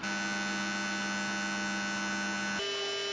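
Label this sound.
angle grinder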